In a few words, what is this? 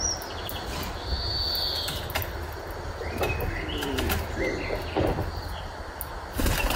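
bird wings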